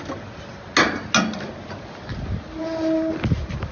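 Two sharp clicks less than half a second apart about a second in, from cooking gear on the cart being handled, then a short steady tone near the end.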